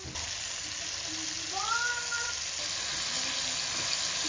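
Flour-coated chicken pieces deep-frying in hot oil, sizzling with a dense steady hiss that gets louder about a third of a second in, while metal tongs stir them in the pan.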